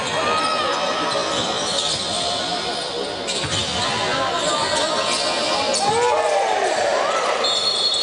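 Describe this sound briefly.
Live basketball game sound on a hardwood court: sneakers squeaking in short rising-and-falling chirps.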